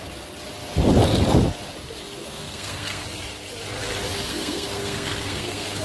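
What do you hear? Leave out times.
Shark DuoClean vacuum cleaner running over carpet.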